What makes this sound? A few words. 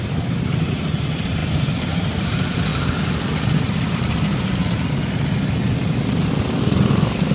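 minibike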